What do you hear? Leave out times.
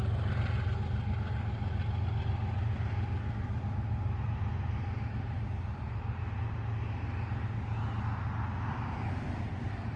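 GE ES44AH and ET44AH diesel locomotives of a loaded coal train running under power: a steady low rumble that slowly fades as they pull away.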